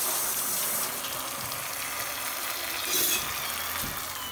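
Eggs frying in a hot pan: a steady sizzle, with a brief louder crackle about three seconds in. The sound cuts off suddenly near the end.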